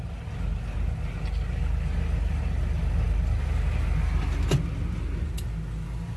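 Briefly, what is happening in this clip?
Fishing boat's inboard engine running, heard from inside the wheelhouse.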